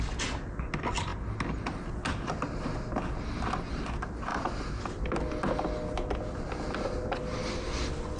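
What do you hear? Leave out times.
Small scattered clicks, taps and scrapes of a screwdriver and screws being turned by hand into a motorcycle fairing.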